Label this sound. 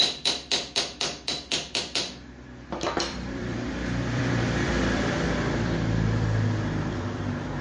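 metal tapping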